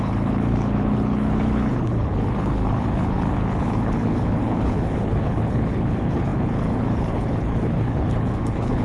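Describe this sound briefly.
Harley-Davidson V-twin engine running under way.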